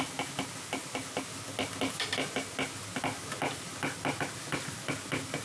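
Second-generation Apple Pencil's plastic tip tapping and ticking faintly on the iPad's glass screen during handwriting: light, irregular clicks, a few a second, busiest from about two seconds in.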